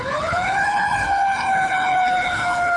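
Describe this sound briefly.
Fire truck siren wailing as the ladder truck approaches.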